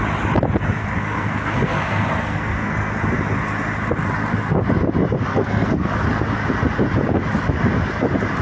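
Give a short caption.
Steady engine hum and tyre and road noise of a car driving along, heard from inside the cabin.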